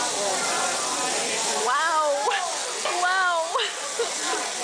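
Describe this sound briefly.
Vegetables sizzling on a hot teppanyaki griddle under busy restaurant chatter.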